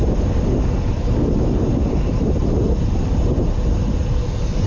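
Wind buffeting the microphone of a camera on a road bike's handlebars as the bike rolls downhill: a loud, steady, rumbling rush.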